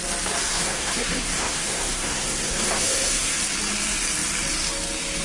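Spinach and artichokes sizzling in hot olive oil in a sauté pan, the hiss jumping louder at the start, while metal tongs toss the greens and click against the pan a few times.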